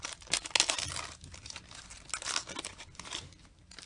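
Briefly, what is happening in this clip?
Foil trading-card pack wrapper being torn open and crinkled by hand.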